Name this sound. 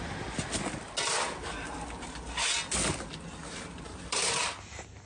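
shovel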